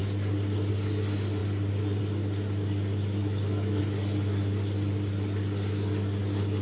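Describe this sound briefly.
Siemens Siwamat IQ front-loading washing machine giving a steady low hum with fainter higher tones above it, unchanging throughout, while the drum stands still.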